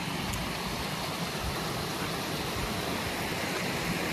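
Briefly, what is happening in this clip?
Steady rush of running water, like a mountain stream, with a few faint knocks.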